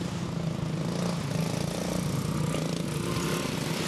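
Small engines of racing riding lawn mowers running as the mowers pass close by: a steady drone that swells a little shortly before the end.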